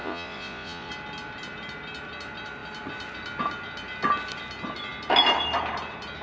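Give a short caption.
Railway level-crossing warning bell ringing steadily, with a few sharp knocks.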